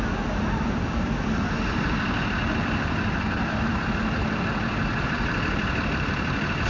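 Trains running at a railway station platform: a steady hum of train machinery, with a higher steady tone joining it about one and a half seconds in, and a brief click near the end.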